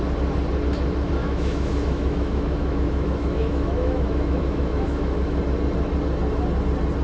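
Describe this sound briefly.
Cummins ISL diesel engine of a 2006 Orion VII low-floor city bus running steadily, heard from inside the passenger cabin.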